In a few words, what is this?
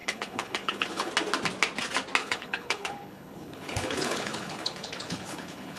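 camera shutter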